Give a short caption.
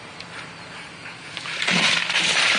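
A plastic bag crinkling and rustling as a cat with the bag stuck over its head scrambles about, with scattered clicks and scuffs.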